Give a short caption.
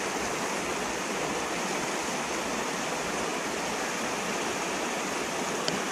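Creek rapids rushing steadily over rocks, close by.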